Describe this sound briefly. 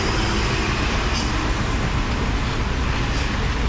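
Steady engine rumble and tyre hiss on a wet road, heard from inside the cab of a moving truck.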